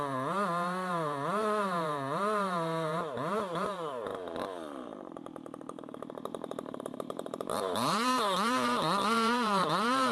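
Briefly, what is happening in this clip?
Chainsaw running at high revs.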